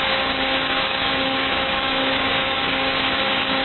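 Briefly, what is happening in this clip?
Steady hiss with a faint hum of a few fixed tones, the lowest one pulsing evenly. This is static and interference on the audio of an analog FPV video link.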